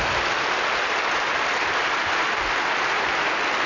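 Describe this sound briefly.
Audience applauding: steady clapping from a large crowd, even in level throughout.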